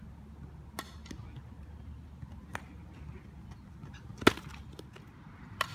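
A softball bat striking a ball: one loud sharp crack about four seconds in, with a few fainter knocks before and after it.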